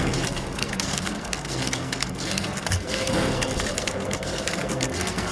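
A stapler being pressed, then fast typing on a computer keyboard: a dense run of mechanical clicks and clacks.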